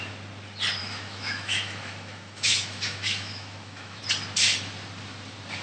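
Paintbrush strokes swishing across a large canvas: a string of short scrubbing brushes at irregular intervals, about one a second, with a few small squeaks. A steady low electrical hum runs underneath.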